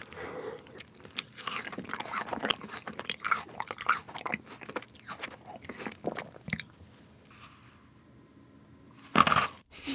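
Close-miked chewing of a chilled whipped-cream fruit sandwich on soft white bread filled with grapes, strawberries and kiwi: a run of small mouth clicks, a short lull, then a loud fresh bite about nine seconds in.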